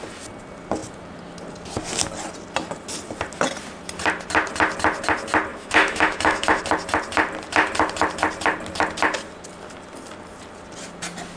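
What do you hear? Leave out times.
Damascus-pattern chef's knife slicing a carrot on a cutting board.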